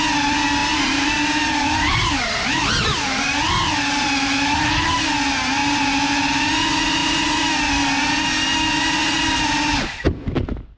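GEPRC Cinelog 35 cinewhoop drone's motors and propellers whining steadily, the pitch dipping and rising a few times about 1.5 to 3.5 seconds in as the throttle changes. About nine and a half seconds in there are a few sharp knocks as the drone hits furniture, and the motors cut out.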